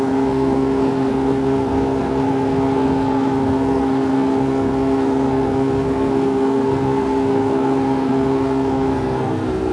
boat in water goin